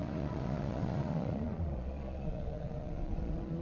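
Gas-powered forklift engine running, its pitch rising and falling as it manoeuvres.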